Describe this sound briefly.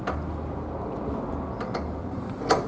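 A few scattered metal clicks of a spanner working a training-wheel axle nut on a children's bicycle as it is tightened.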